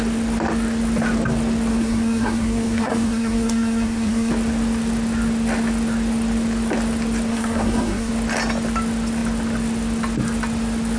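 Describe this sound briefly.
Scattered clanks and knocks from a truck's dual rear wheel and tools being handled, a few sharply louder, over a steady low hum.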